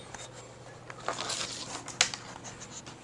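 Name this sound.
model train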